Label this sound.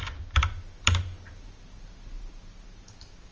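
keyboard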